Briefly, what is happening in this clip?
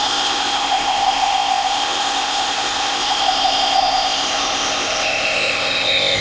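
Makita cordless hammer drill running under heavy load as a long bit bores into a log, its motor whining at a steady pitch.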